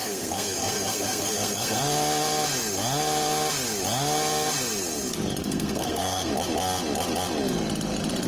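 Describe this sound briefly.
Gilardoni GDCS58 58 cc two-stroke chainsaw running just after starting.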